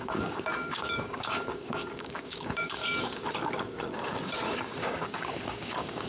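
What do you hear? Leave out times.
Wooden spoon knocking and scraping against a ceramic bowl as rice is mixed with spicy stir-fried octopus: a quick string of clicks and clinks, with brief ringing from the bowl.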